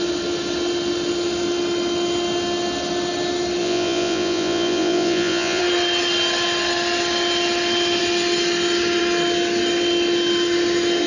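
Small bagless vacuum cleaner running, its motor giving a steady hum with an even rushing hiss. It grows slightly louder about five and a half seconds in.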